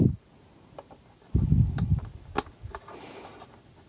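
Handling noise from fitting a micro SIM card into a small plastic 4G router: a few sharp little clicks and light rustling. A dull low thud comes at the start and another about one and a half seconds in.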